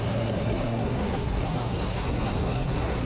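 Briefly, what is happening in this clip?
Racing kart engine running hard, heard close from onboard, its note rising and falling with the throttle through the corners.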